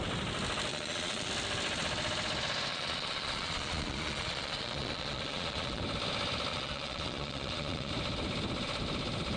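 A fire engine's engine running steadily close by, driving the pump that feeds the hose lines.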